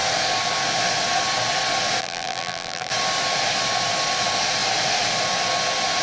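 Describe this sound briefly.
Handheld hair dryer blowing steadily, a rush of air with a thin steady whine, drying freshly airbrushed paint on a suede skate.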